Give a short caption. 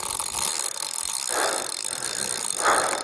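Fishing reel ratcheting and clicking as a hooked king (Chinook) salmon is played.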